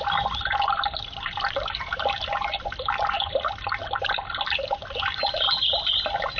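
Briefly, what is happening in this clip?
Water trickling and dripping as a continuous busy patter of small drops.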